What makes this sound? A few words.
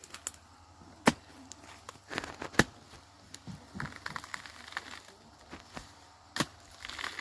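knocking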